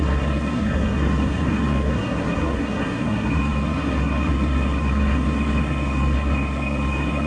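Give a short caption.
Airliner's turbofan engines at climb power, heard inside the cabin over the wing.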